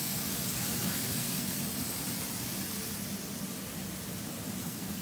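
Steady sizzling hiss of bacon and country ham frying on a hot pellet grill, with a low hum beneath it, easing slightly toward the end.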